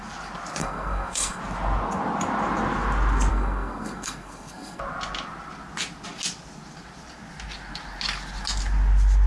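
Pocket knife being worked apart with a small metal tool to take off its plastic handle scale: scattered sharp metallic clicks with soft scraping in between.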